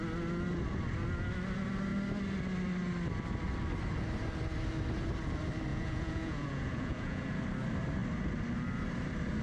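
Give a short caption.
Rotax 125cc single-cylinder two-stroke kart engine heard onboard at racing speed, its pitch climbing on the straights and dropping off into the corners several times over.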